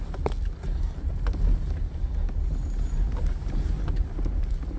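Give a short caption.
Jeep heard from inside the cab, crawling over a rough dirt trail: a steady low engine and road rumble, with occasional sharp knocks and rattles from the body and suspension on the bumps.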